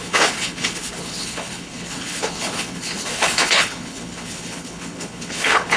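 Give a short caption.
Sheets of paper rustling and sliding as they are shuffled and sorted by hand, in irregular short rustles with the odd knock.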